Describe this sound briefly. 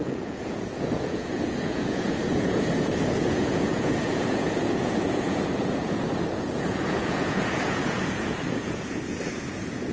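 Ocean surf breaking on a sandy beach, a continuous rush of waves, with wind buffeting the microphone.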